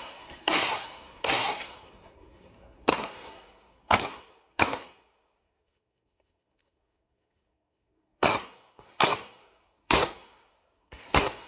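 Glock 19 9 mm pistol fired in a string of single shots, roughly a second apart. There is a gap of about three seconds with almost no sound, then the firing resumes at the same pace.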